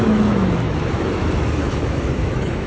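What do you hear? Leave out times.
Diesel box truck passing at close range.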